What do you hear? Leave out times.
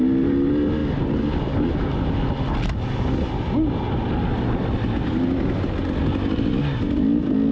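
KTM 300 two-stroke dirt bike engine under way on a trail, its revs rising and falling over and over with the throttle.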